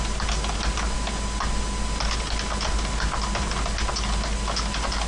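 Typing on a computer keyboard: a quick, uneven run of key clicks, about four a second, as a line of code is entered.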